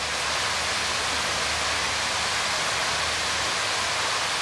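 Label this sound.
water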